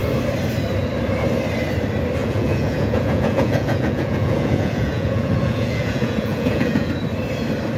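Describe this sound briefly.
Double-stack intermodal container train rolling past at speed: a steady noise of steel wheels on rail.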